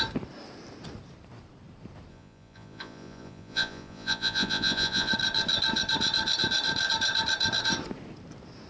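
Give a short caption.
Small square file cutting a V-notch timing mark for top dead centre into the rim of a Ford flathead V8's crankshaft pulley. A few short strokes come first.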